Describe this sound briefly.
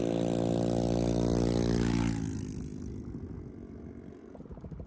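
150cc scooter engines running at speed.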